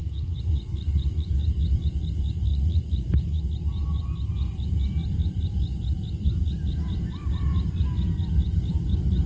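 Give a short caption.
Low rumble of a diesel locomotive hauling a commuter train, distant and growing slowly louder as it approaches. Above it, high rapid chirping and a few short rising-and-falling trills.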